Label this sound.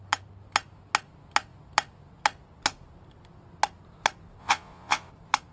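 hammer tapping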